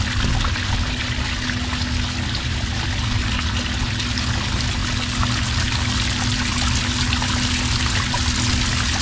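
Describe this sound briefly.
Small cascade of water pouring steadily onto sand, an even splashing trickle with no pauses.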